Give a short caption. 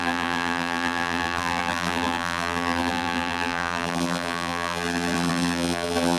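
Freshly assembled VW 1.9 TDI (1Z) four-cylinder diesel with a Land Rover 300Tdi injection pump, being started on an engine stand.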